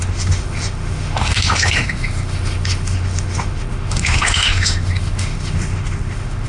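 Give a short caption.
Water splashing and dripping in a large stainless steel bowl, with a duck dabbling in the water.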